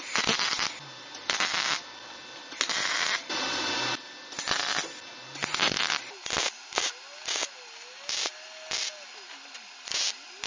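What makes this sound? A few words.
welder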